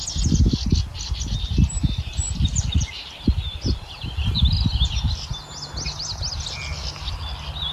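Songbirds chirping and singing, with many quick rising and falling calls, over a low, gusty rumble of wind on the microphone.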